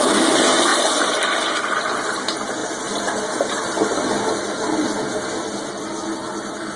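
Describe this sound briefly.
Toilet flushing.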